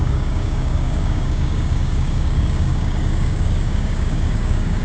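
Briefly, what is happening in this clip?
2022 Porsche Macan running steadily: a low, even engine hum with no revving.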